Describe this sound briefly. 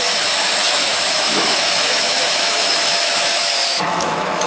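Coal forge fire hissing steadily, with a faint high whine over it, while a steel knife blank heats for hardening.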